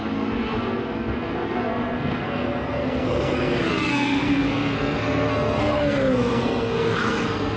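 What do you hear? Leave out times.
Several track-day cars running at full throttle, with overlapping engine notes that drop sharply in pitch several times.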